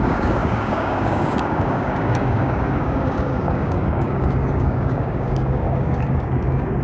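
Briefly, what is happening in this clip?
Onewheel electric board rolling along a concrete sidewalk: a steady low hum from the hub motor and the tyre on the pavement, with faint ticks here and there.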